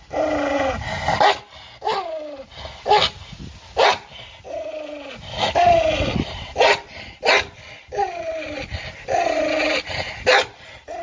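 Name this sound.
dog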